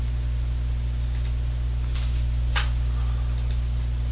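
A few light computer-mouse clicks, two of them in quick pairs, over a steady low hum.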